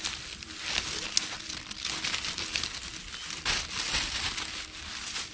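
Dry, fibrous oil palm empty fruit bunches crackling and rustling as they are pulled apart by hand, with irregular snaps and clicks.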